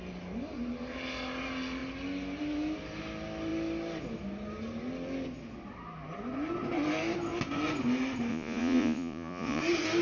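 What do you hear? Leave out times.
BMW E82 with an M54B30 straight-six engine drifting, running at high revs.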